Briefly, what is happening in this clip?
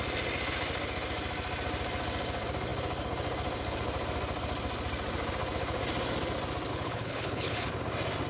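Stationary engine of a homemade circular sawmill running steadily, spinning the saw blade.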